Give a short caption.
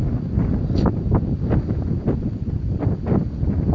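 Wind buffeting the microphone: a loud, gusty rumble that rises and falls throughout.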